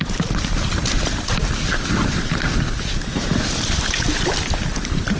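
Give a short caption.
Wind buffeting a camera microphone mounted on a float tube, a steady low rumble, with water movement around the tube and scattered knocks and rustles of handling.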